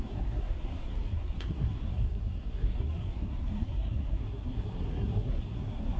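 Spitfire Mk 26B scale-replica warbird flying past at a distance: a steady propeller-engine drone over a low rumble, growing fuller about five and a half seconds in.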